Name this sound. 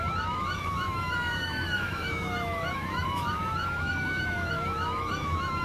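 siren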